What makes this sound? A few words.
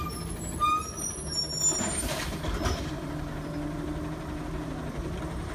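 garbage truck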